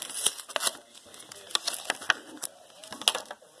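Plastic and paper trading-card pack wrapper crinkling and crackling in the hands, with scattered sharp clicks, as the pack is opened and the first card pulled out.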